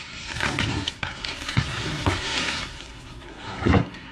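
Plastic shrink wrap crinkling and cardboard packaging rustling as a product box is unwrapped and opened, with a single thump a little before the end as the box lid comes open.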